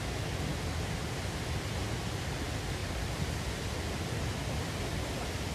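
Muradiye Waterfall, a broad, full-flowing waterfall, pouring over a rock ledge into its river: a steady, unbroken rush of falling water, heaviest in the low end.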